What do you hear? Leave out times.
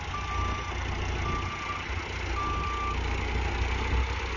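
Nasco Auto Handler rough-terrain forklift engine running as it carries a car on its forks.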